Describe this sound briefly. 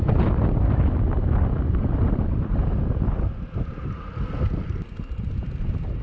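Wind buffeting the microphone of a handlebar-mounted camera on a moving e-bike.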